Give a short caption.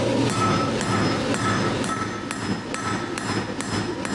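Blacksmith's hand hammer striking a red-hot iron rod on an anvil in quick, steady blows. The anvil rings on a high, steady note under the strikes.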